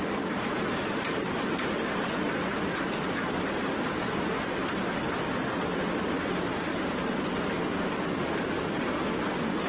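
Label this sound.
chalk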